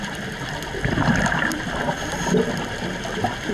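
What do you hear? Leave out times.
Scuba regulator breathing underwater.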